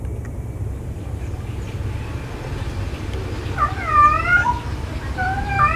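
Domestic cat calling for a mate, two drawn-out yowls that waver up and down in pitch: one about three and a half seconds in and a second just before the end.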